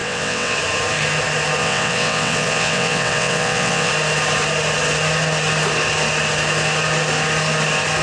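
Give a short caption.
A steady motor whir with a low hum runs throughout.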